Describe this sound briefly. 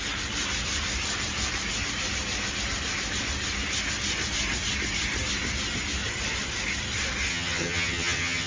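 Hand-sanding cured 3M Platinum Plus body filler on a car door with a 3M purple sanding block and abrasive paper: continuous rapid rubbing strokes, over the steady hum of a dust extractor drawing through the block's hose.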